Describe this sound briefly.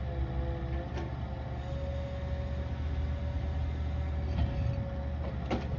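Mini excavator's Kubota diesel engine running steadily under load, with a wavering hydraulic whine as the boom and bucket are worked, and several sharp metallic clanks from the arm and bucket.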